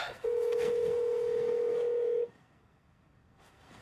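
Telephone line tone for a phone call: a single steady mid-pitched tone held for about two seconds, then cut off abruptly.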